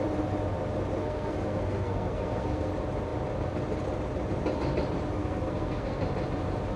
Endless building site, U Alexanderplatz, Berlin, Germany - Alexanderplatz, an endless building site
Half of Alexanderplatz is currently a building site that effects its soundscape greatly. The sound of drilling, earth moving and other heavy machines is ever present at levels that mask people and generally obscures the sonic atmosphere. It is no longer possible to hear the deep bass from the UBahn underground. Surrounding roads and walkways have been partially blocked and traffic flows re-routed. Yellow trams no longer rumble across the open plaza (a key sound) as the tracks are being replaced. Berlin has constant building work that shifts from location to location. In time this one will be completed, only for the next to start.